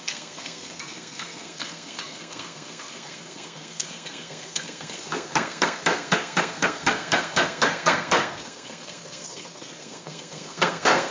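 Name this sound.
power hammer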